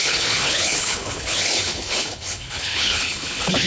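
Electric RC monster truck motor whining up and down in pitch as it is throttled on and off, with tyres scrabbling on dirt. It gets louder near the end as the truck takes off from a jump.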